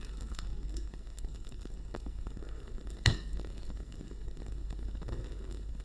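Metal teaspoon scooping a sticky mixture of banana pieces and hazelnut tahini from a plate into small glass cups: soft scraping and squishing with small clicks, and one sharp clink about three seconds in.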